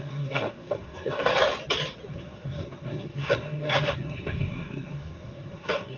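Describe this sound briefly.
Small metal parts and tools clinking and knocking as they are handled on a wooden workbench.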